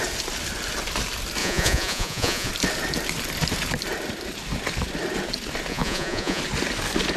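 Mountain bike riding over a rough dirt trail: steady tyre noise with frequent knocks and rattles over bumps, and wind buffeting the microphone.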